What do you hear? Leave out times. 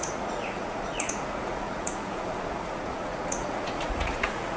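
A few faint, irregular clicks from working a computer's mouse and keys, over a low steady hiss.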